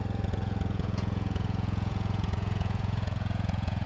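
John Deere 112 garden tractor's engine running steadily as it drives along, with a rapid, even beat.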